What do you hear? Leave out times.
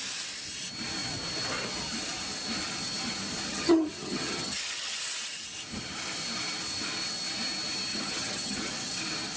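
Standing steam locomotive hissing steadily, with a thin high whistling tone running through the hiss.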